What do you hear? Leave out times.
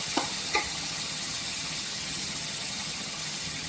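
Chopped onion and garlic sizzling steadily in sunflower oil in a stainless steel pan, softening, with an occasional tap of a spoon.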